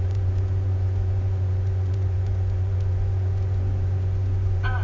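Steady low electrical hum with a constant hiss: the recording's background noise. A very short voice sound comes near the end.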